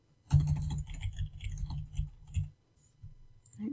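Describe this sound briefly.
Computer keyboard typing.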